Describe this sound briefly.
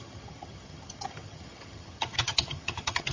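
Typing on a computer keyboard: a couple of scattered keystrokes.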